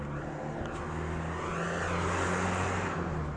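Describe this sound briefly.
A car driving past close by.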